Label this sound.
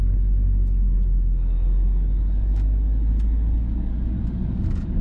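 vehicle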